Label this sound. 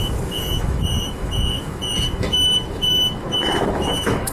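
train doors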